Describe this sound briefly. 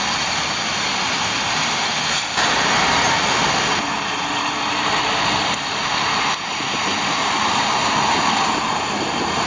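Street traffic on a wet road: trucks and cars passing, heard as a steady rush of tyres and engines.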